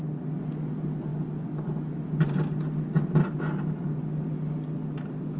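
A few light clicks of small metal pistol parts handled in the fingers as a locking screw is started onto a spring-loaded guide rod, over a steady low hum.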